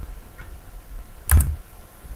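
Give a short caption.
Three isolated sharp clicks at a computer.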